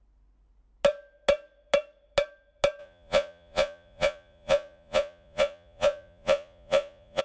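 Two wooden drumsticks clicked together in a steady beat, about two clicks a second, starting about half a second in. Each click has a short ring at one clear pitch.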